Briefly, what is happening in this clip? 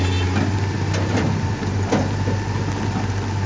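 Heavy diesel engines of a crawler excavator and a wheel loader running steadily under load as the excavator digs.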